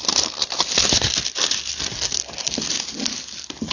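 Pages of a Bible being turned by hand: a continuous run of paper rustles and crinkles with small flicks.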